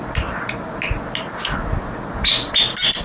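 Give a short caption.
A caged black francolin calling.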